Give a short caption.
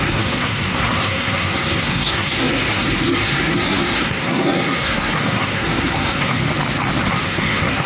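Wind rushing over the microphone of a Yamaha motorcycle riding at speed on a wet road, with its engine running and tyre noise underneath.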